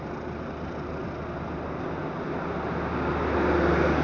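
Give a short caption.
A Pasundan passenger train rolls past on the next track.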